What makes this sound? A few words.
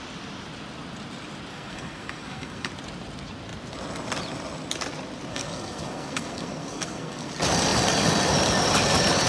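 tram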